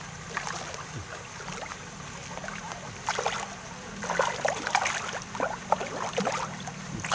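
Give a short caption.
Pond water splashing and lapping, with many small irregular splashes and plops as fish crowd and churn at the surface.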